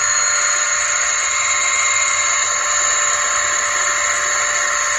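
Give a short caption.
Sound decoder of an N scale Fleischmann NS Class 1600 electric locomotive model playing its standing-still sound: a steady hiss with a few held tones over it and almost no bass, as from the model's tiny speaker.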